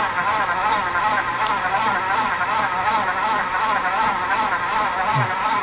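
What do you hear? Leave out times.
Multichannel peristaltic flow-dividing pump running slowly, at about 54 RPM, while it pumps a thick clay-wax emulsion: a steady machine whine that pulses evenly.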